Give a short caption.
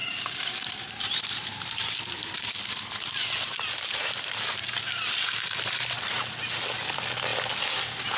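Dry fallen leaves crackling and rustling under a baby macaque walking through them.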